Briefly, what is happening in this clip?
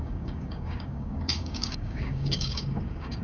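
Pizza cutter wheel rolling through raw dough on a wooden tabletop.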